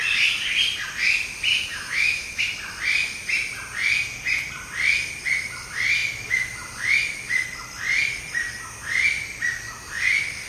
種瓜路, 桃米里 Puli Township - For woods
For woods, Bird sounds
Zoom H2n MS+XY
Nantou County, Taiwan, 25 April